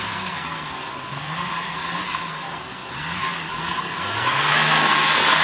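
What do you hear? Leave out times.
Jeep engine working its way up a rocky off-road climb, revving up and dropping back several times.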